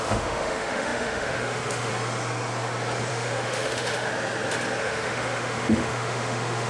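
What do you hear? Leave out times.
Top-loading washing machine running with a steady motor hum.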